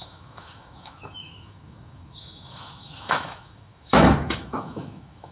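A golf club chipping a ball off a driveway mat with a sharp click, followed under a second later by a louder thud as the ball strikes its target, with faint birdsong in the background.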